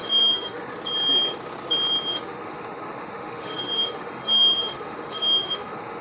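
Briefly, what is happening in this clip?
Smoke alarm sounding in the burning room in its three-beep temporal pattern: three short high beeps.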